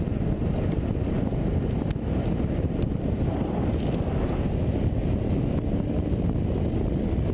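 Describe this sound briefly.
Car driven at speed on a race track, heard from a camera mounted on its flank: steady wind rush over the microphone mixed with tyre and engine noise, the engine pitch faintly rising and falling underneath.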